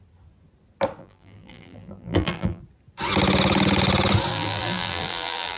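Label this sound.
toy screwdriver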